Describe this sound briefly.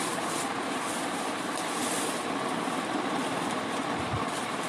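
Steady mechanical whir and hiss with a few faint clicks.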